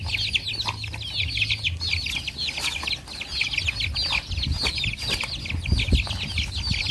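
Chicks peeping constantly, a dense stream of short, high, falling cheeps, with the puppies chewing and lapping from a metal basin underneath.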